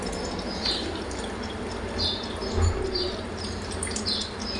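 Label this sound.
chirp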